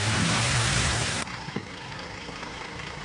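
Steady hiss of heavy rain that cuts off abruptly about one and a half seconds in, giving way to a quieter steady outdoor background with a low hum.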